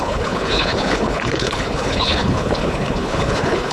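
Two short, quavering animal calls, about a second in and again near the middle, over a steady rush of flowing water.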